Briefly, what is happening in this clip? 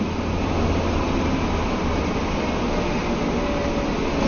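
Cabin noise inside a Mercedes-Benz O405GN2 articulated city bus: its diesel engine running with a steady low drone.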